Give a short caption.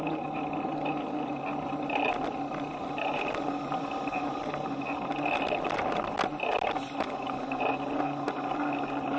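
Bicycle riding along, heard through a handlebar-mounted camera.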